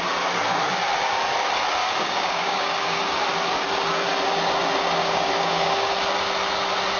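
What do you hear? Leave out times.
CNC router spindle running with a 90-degree quarter-inch V-bit carving lines into wood: a loud, steady whine and hiss.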